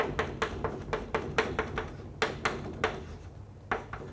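Chalk clicking against a blackboard as equations are written: a rapid, irregular run of sharp taps, several a second.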